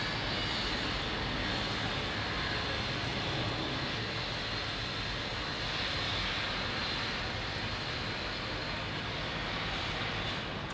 Turfmarkt, Den Haag, Nederland - Construction work
Pedestrians and other traffic around a big building excavation at the Turfmarkt, Den Haag.
Binaural recording. Zoom H2 with SP-TFB-2 binaural microphones.